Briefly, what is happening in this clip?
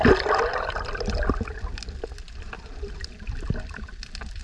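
Water heard from underwater: a muffled low rumble of moving water with gurgles and scattered small clicks, louder in a few stretches.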